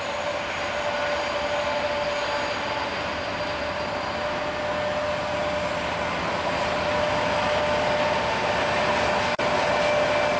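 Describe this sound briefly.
Two ČKD diesel locomotives, a class 742 and a class 771 working in multiple, under power as they pull a heavy train of fuel-oil tank wagons away, with a steady engine tone.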